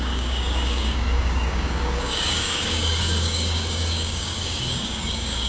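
Traffic on a wet city street: a steady low rumble of passing vehicles with a high hiss over it that cuts out for about a second early on.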